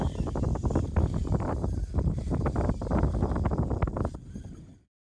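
Wind buffeting the microphone, a loud uneven low rumble broken by irregular crackles and thumps; it fades out and drops to silence about four and a half seconds in.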